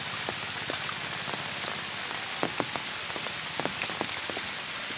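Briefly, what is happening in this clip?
Steady rain falling on puddled water, grass and leaves: a constant hiss with many close, sharp drop impacts scattered through it.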